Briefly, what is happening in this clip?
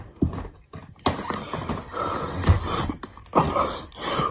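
A man breathing hard and fast through a set of push-ups.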